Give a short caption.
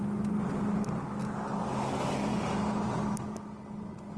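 Riding noise picked up by a bicycle-mounted camera: a steady rolling hum from the tyres on the road, with a constant rattle of small clicks and knocks from bumps jolting the mount.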